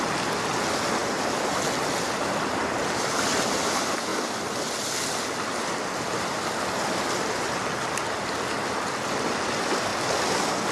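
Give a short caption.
Choppy lake water washing and splashing, with wind buffeting the microphone: a steady rushing noise that swells and eases in gusts.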